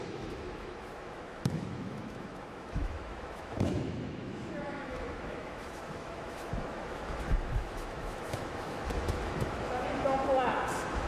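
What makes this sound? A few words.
breakfall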